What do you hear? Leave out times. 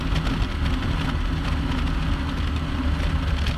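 Kawasaki Vulcan 900 LT's V-twin engine running steadily at highway cruising speed, under a steady rush of wind and road noise.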